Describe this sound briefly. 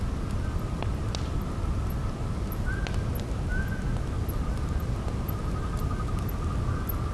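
Wood campfire crackling, with irregular sharp pops over a low rumble.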